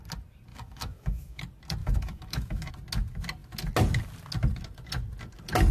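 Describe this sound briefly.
15-tonne hydraulic puller's hand pump being worked to press a halfshaft out of its hub.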